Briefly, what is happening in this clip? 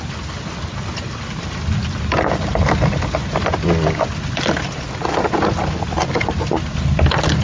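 Water pouring and trickling from a white PVC diverter hose onto river stones and lava rock in a rain barrel's planter top. Sharp knocks and splashes come in clusters.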